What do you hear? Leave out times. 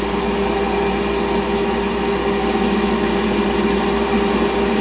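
Small bench lathe running steadily with a workpiece clamped off-centre in its chuck while the tool takes a turning cut: an even motor and gear whine over the hiss of the cut.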